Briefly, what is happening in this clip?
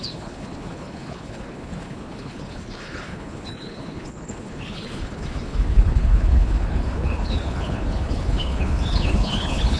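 Small birds chirping in short scattered phrases over a steady outdoor hiss.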